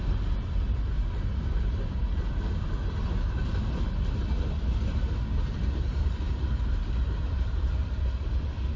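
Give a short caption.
Freight cars of a manifest train, covered hoppers and tank cars, rolling past at close range: a loud, steady low rumble of steel wheels on rail.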